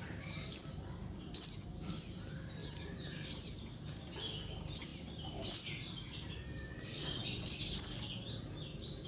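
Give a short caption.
Female white-eye (pleci) calling noisily.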